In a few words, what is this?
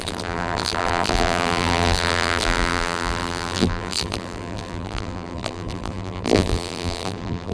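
power window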